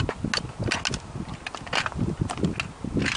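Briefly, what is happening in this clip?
Sneaker soles crushing a 1:18 scale model Ferrari, its body and parts cracking and snapping in an irregular string of sharp cracks with crunching between them.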